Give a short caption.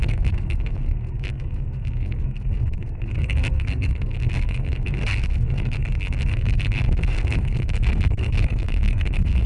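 Car cabin noise while driving on a snowy highway: a steady low rumble of engine and tyres.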